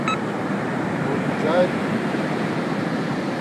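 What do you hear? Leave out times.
Steady outdoor beach noise from wind and surf.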